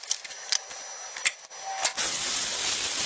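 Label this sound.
angle grinder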